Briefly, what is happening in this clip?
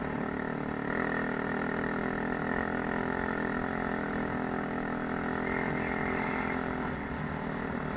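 Off-road motorcycle engine running under way over rough ground, heard from on board. The engine note holds steady, with a few shifts in pitch as the throttle changes.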